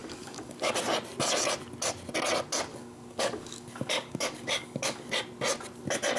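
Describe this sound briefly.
Permanent marker scratching across a cardboard box in many short, quick strokes while writing and drawing.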